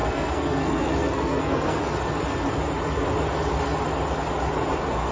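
Izuhakone Railway Daiyuzan Line electric train running between stations, heard from inside the carriage: a steady noise of wheels on the track and running gear, heaviest in the low end.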